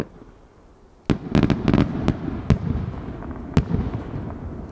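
Fireworks going off: a faint pop, then a little over a second in a quick run of about eight sharp bangs over two and a half seconds, with a rumbling echo rolling on after them.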